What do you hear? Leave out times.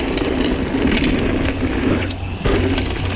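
Mountain bike descending a gravel trail: tyres rumbling and rattling over loose stones.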